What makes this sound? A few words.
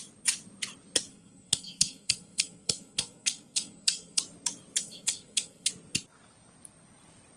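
mortar and pestle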